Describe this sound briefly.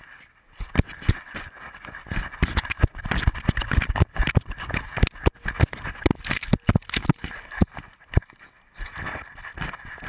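Action camera carried by a running dog, knocking and rattling with the strides over rushing wind noise.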